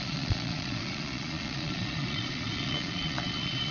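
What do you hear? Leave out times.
Shredded red cabbage and egg sizzling in an oiled frying pan while a wooden spoon stirs them, with scattered light knocks of the spoon against the pan.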